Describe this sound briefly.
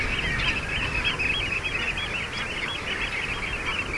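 A large flock of brent geese calling continuously.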